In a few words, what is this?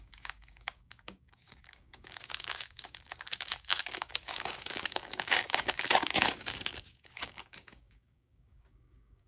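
card pack wrapper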